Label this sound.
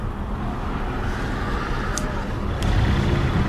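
car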